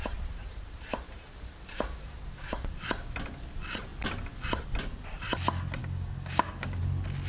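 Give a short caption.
Cleaver chopping on a thick wooden chopping block.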